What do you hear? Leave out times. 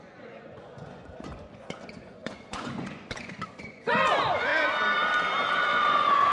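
Badminton rally: sharp racket strikes on the shuttlecock and footfalls on the court.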